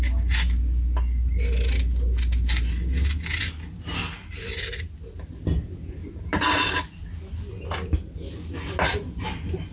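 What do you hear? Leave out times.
Chef's knife working fresh ginger root on a bamboo cutting board: light scraping strokes as the skin is pared off.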